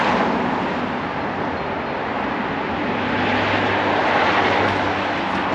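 Street traffic: vehicles passing, the noise swelling and fading twice. A low engine hum joins about three and a half seconds in.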